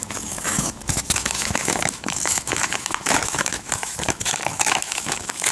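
Hand-made paper packet, glossy with clear tape, crinkling with dense sharp crackles as it is pulled open and unfolded by hand.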